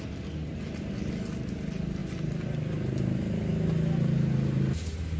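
A motor vehicle engine runs close by with a steady low hum. It grows louder for a second or two, then drops back suddenly about four and a half seconds in.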